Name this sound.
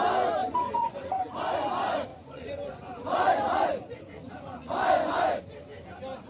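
crowd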